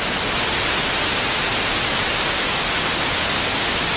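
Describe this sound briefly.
Waterfall: a loud, steady hiss of falling water that stays even throughout, brightest in the high treble.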